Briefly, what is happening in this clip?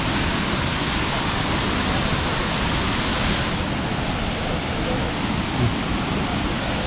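Waterfall pouring into a plunge pool: a steady rushing noise.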